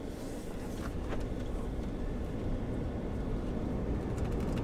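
Low, steady road and tyre rumble inside the cab of a 2022 Ford F-150 Lightning electric pickup on the move. There is no engine note, only the rumble, with a few faint clicks near the end.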